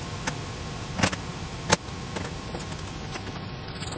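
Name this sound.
cordless drill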